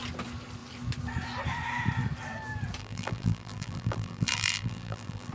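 A rooster crows once in the background, one drawn-out call of about a second and a half, starting a little under one and a half seconds in. Underneath, a wooden spatula stirs chicken livers in thick sauce in a frying pan, with soft low knocks, over a steady low hum.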